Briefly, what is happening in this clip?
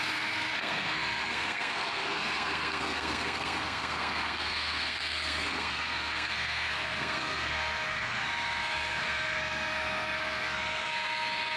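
Handheld leaf blower running steadily: a rushing hiss of air over a steady mechanical whine.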